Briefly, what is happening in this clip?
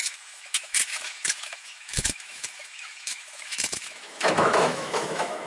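Kitchen handling sounds: light clicks and clinks of things being moved and set down.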